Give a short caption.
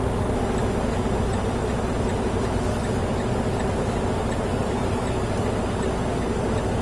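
Semi-truck diesel engine heard from inside the cab, first idling steadily.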